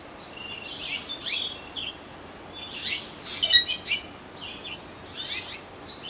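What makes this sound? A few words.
songbird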